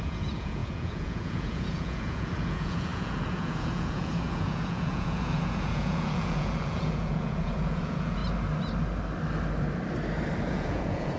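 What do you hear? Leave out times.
Queensland Rail Spirit of Queensland diesel tilt train running past.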